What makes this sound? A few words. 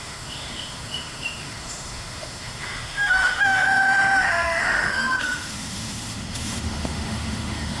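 rooster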